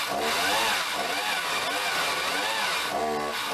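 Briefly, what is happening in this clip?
Two-stroke petrol chainsaw idling.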